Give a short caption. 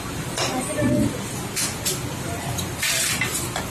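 Clinks and knocks of dishes and utensils, about half a dozen separate strikes.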